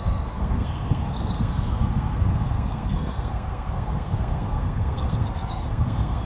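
Wind rumbling unevenly on the microphone, with faint short bird chirps and trills heard now and then.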